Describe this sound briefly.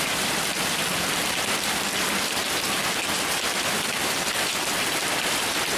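Steady rain falling: an even hiss with individual drops ticking sharply here and there.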